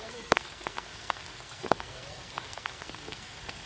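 Heavy rain falling on forest foliage: a steady hiss with frequent sharp splats of large drops hitting close by, the loudest about half a second in and just before two seconds.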